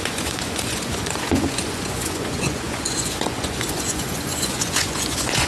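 Hands crushing and squeezing blocks of reformed gym chalk (calcium and magnesium chalk mixed with cornstarch) into loose powder: dense, crunchy crackling and crumbling, with two sharper snaps as chunks break, about one and a half seconds in and near the end.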